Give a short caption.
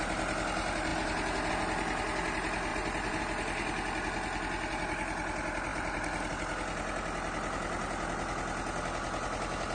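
A farm tractor's engine runs steadily under load as it pulls a potato lifter through the soil, digging up a row of sweet potatoes.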